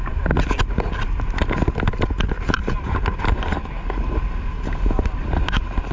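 Fire pumper truck driving, its engine rumbling low and steady under wind noise on the microphone, with frequent rattles and knocks.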